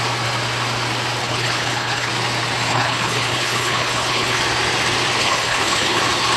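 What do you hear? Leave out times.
Vintage Lionel O-gauge electric toy trains running on three-rail tinplate track: a steady whir and rumble of motors and wheels.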